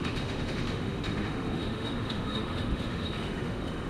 Overhead belt conveyor transporting sintered iron ore from Arcelor's Ougrée sintering plant to the blast furnace in Seraing. The noise of this conveyor used to be one of the most characteristic features in the area and has even been immortalised in the soundtracks of several films by the Frères Dardenne. Binaural recording. Zoom H2 with OKM ear mics.